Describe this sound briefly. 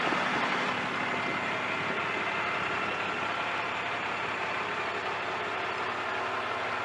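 Paccar PX-6 inline-six diesel of a Peterbilt ramp truck idling steadily while the hydraulic rollback bed is raised.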